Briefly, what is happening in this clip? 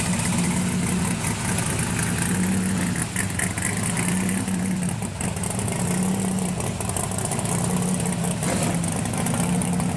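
Hot rod engine idling, a steady, slightly pulsing exhaust note.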